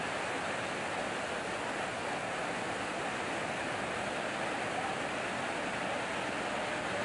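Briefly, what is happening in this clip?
Water pouring over a low river weir and churning in the white water below: a steady rush with no change in level.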